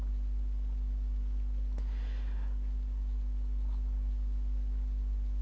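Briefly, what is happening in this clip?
Steady low electrical hum with a constant low tone above it, and a few faint clicks.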